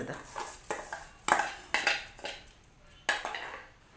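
A metal spoon knocking and scraping against a stainless-steel bowl as roasted seeds are tipped into a steel mixer-grinder jar: a series of sharp metallic clinks with a short ring, the loudest about one and a half and three and a quarter seconds in.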